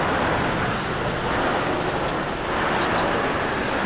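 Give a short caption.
Airbus A350-1000's Rolls-Royce Trent XWB jet engines during the landing rollout on a wet runway.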